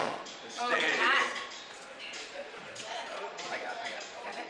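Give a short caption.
A person's voice with no clear words.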